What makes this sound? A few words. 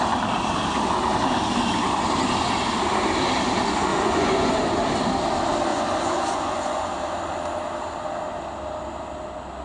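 train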